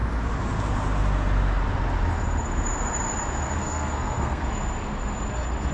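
City street traffic: road vehicles running past with a low rumble, loudest about one and a half seconds in. A thin high-pitched whine joins from about two and a half seconds in.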